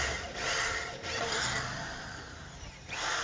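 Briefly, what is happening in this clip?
An Oshima K550 corded drill bores a twist bit through a thin galvanized steel purlin.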